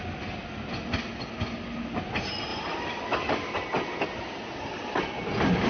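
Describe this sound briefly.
An Amtrak passenger train of stainless-steel coaches rolls past with steady rail noise and a faint, high wheel squeal.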